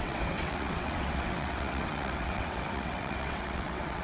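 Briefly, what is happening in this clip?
Street traffic with a tow truck's engine running.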